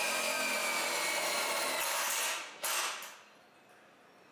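Cordless drill driving a self-drilling screw into galvanized steel C-channel: the motor whines as the drill point cuts through the steel, the whine sinking slightly in pitch for about two and a half seconds before stopping. A short second burst follows just before three seconds in.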